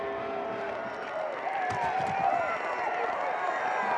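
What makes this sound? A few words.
crowd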